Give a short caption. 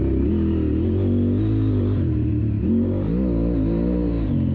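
KTM 950 Super Enduro's V-twin engine running under way on a dirt trail.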